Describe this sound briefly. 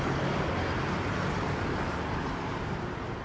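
Road traffic.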